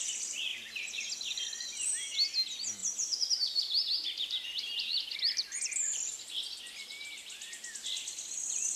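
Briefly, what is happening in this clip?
Several songbirds singing at once, a dense chorus of quick rising and falling chirps and warbles. A high buzzing trill comes and goes a few times.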